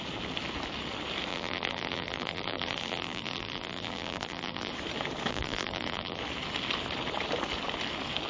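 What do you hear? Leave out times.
Bicycle tyres rolling along a paved street, a steady crackling hiss with a few faint clicks.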